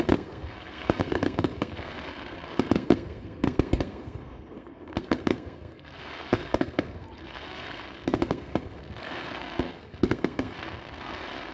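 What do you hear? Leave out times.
Fireworks display.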